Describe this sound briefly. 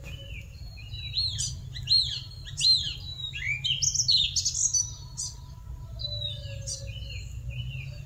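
Small birds chirping: short chirps repeated in quick runs.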